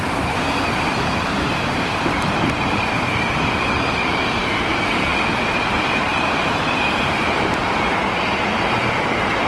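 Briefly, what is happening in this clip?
Vintage railway carriages rolling past on the track, their wheels running with a steady rumble and a wavering high squeal of the flanges.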